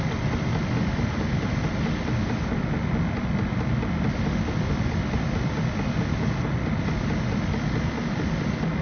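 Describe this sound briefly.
Steady, faint low hum with a thin high whine from a syringe pump's motor pushing fluid into a microfluidic chip.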